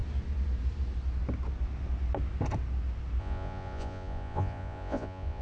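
Plastic retaining clips of a Seat Leon Mk3's rear door trim panel popping loose as a plastic trim removal tool pries the panel off: several sharp clicks, the loudest about two seconds in, over a steady low rumble.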